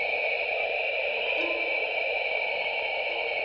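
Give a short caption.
Data sonification of the Webb telescope's near-infrared image of the Southern Ring Nebula, with light frequencies mapped to sound: a steady, airy wash of noise in two pitch bands, one middling and one high, with a few faint short low tones dotted through it.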